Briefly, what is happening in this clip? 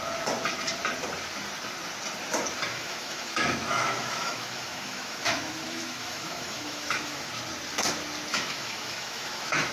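Rabbit meat and onions sizzling in a frying pan on a gas stove.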